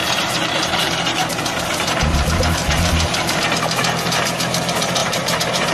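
John Deere tractor's diesel engine working under load, driving a Shaktiman rotary tiller whose spinning blades churn dry stubble soil with a fast, even clatter.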